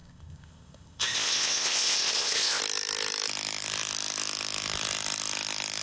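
DeWalt 20V MAX cordless impact wrench starting about a second in and running continuously as it drives a 1-inch cast aluminum screw-in aircraft tie-down anchor into the turf. About three and a half seconds in its sound settles into a steady hum.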